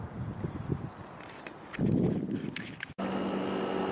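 Outdoor background noise with a brief rush of low noise about halfway through. A little before the end it cuts off suddenly, and a steady hum with a few held tones takes over.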